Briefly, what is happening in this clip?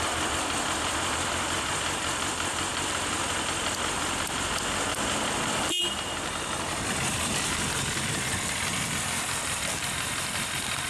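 Kawasaki Balius-II's 250cc inline-four engine idling through its stock exhaust.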